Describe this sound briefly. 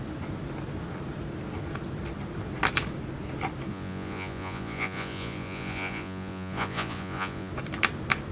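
A thin stick scraping and picking pressed eyeshadow powder out of a plastic compact.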